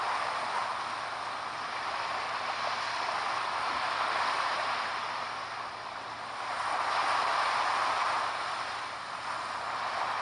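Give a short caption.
Ocean surf.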